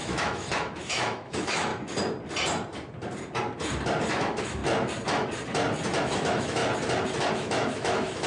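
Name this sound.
hammer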